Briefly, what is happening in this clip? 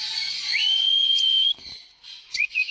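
Caged African lovebirds chirping shrilly, with two long high whistled notes.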